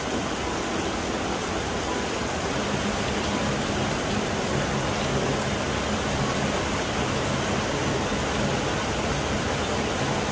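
Heavy rain pouring down steadily, a dense even hiss of a tropical downpour.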